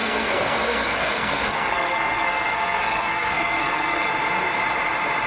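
Juice bottling line running: a steady mechanical noise from the conveyor and filling machinery. About one and a half seconds in, the sound changes abruptly, with less hiss and several steady whines coming through.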